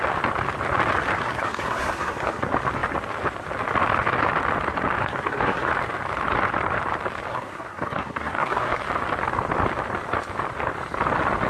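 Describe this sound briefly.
Wind rushing over the microphone, with road and engine noise from a moving motorcycle. It is a noisy, uneven rush that swells and fades without letting up.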